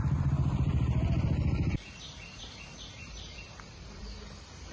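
A small engine running with a fast, even pulse, cut off abruptly about one and a half seconds in. After that, a faint background with a quick run of bird chirps.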